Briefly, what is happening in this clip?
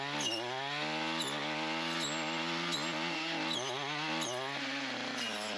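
Gas string trimmer fitted with a saw blade cutting through privet and wisteria stems.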